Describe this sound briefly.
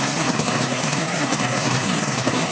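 A 1976 Mercury Trail Twister 440 snowmobile's two-stroke twin engine running.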